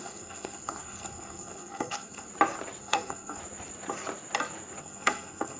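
A spatula stirring diced onions and carrots in oil in a nonstick kadai, with irregular clicks and taps as it knocks and scrapes against the pan.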